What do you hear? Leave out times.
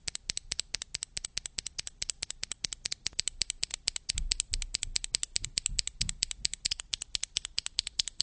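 Mechanical keyboard switches, each fitted with a keycap, pressed and released rapidly and over and over, giving a fast, steady run of sharp key clacks.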